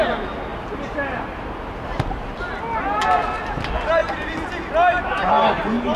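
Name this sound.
referee whistle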